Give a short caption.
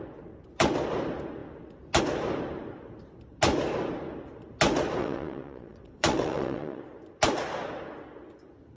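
A 9mm Glock 43X pistol fired about a dozen times in an indoor range.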